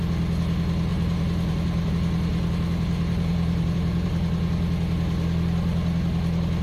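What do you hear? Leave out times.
A vehicle engine idling steadily.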